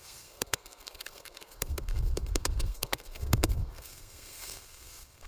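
Spade cutting into thick St. Augustine grass turf and levering up a clump of sod. Sharp snaps and crackles come from about half a second in, then a close run of heavy thuds and crunches for about two seconds as the blade is driven in and the sod tears loose.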